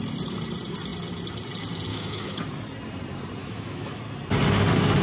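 Drill press boring into the end of a steel axle shaft, with a high-pitched cutting noise over the hum of the machine that stops about three seconds in. About a second and a half later the sound jumps abruptly to louder, steady machine running.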